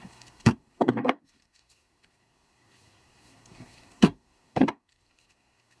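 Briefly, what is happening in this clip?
A dozen or so sharp taps and clicks, singly and in quick pairs and threes, from a steel scribing tool worked over chrome-tanned leather on a stone worktop, with faint scratching between them.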